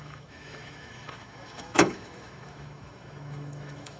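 A Honda Accord sedan's trunk lid being shut once about halfway through, a single sharp thud over a faint steady low hum.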